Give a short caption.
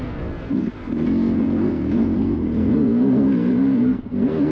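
Dirt bike engine under load on a steep, rocky uphill climb, revving up and down as the throttle is worked on and off.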